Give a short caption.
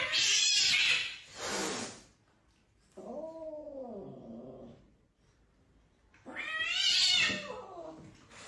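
A cat yowling in several drawn-out, wavering cries, with harsh hissing bursts between them: the agitated, defensive noises of a cat in a fight.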